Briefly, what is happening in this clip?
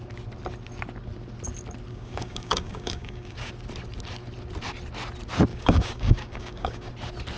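Cats licking and lapping at a squeeze-tube cat treat held right against the microphone, with many small clicks, knocks and scrapes as their heads and tongues bump the mount.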